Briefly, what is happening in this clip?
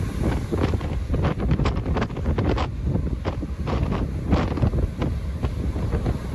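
Strong wind buffeting the microphone, crackling constantly over the low, steady rumble of large ocean waves breaking.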